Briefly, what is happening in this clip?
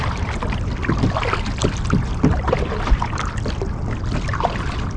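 Water splashing and lapping around a Field & Stream Eagle Talon 12 sit-on-top kayak: many small, irregular splashes and drips over a steady low rumble.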